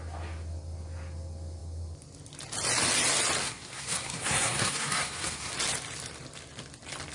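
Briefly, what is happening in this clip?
Kitchen work: utensils clinking and scraping against bowls and pans, with scattered sharp clinks throughout.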